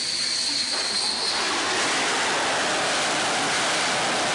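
Jet roar of a MiG-29K's twin turbofans as it comes in and lands on an aircraft carrier's deck: a loud, steady rushing noise that swells about one and a half seconds in, while a thin high whine fades out.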